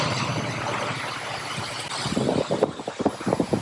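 A passenger train running past, a steady low rumble and noise, with wind buffeting the microphone unevenly in the second half.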